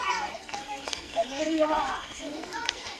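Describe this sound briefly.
Children playing, their voices calling and chattering faintly over one another, several at once.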